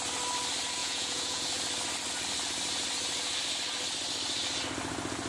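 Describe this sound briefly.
Engine of a portable circular sawmill running steadily.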